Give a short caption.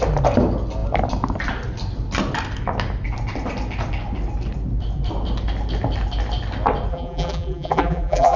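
Backgammon checkers clicking and knocking as they are moved on the board, with dice clattering and the game clock being pressed.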